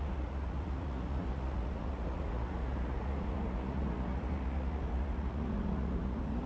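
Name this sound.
car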